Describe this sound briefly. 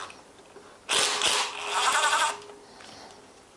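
Cordless power tool spinning nuts off the oil pan studs in two short, rapid rattling bursts.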